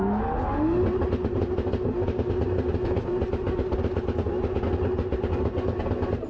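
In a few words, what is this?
car engine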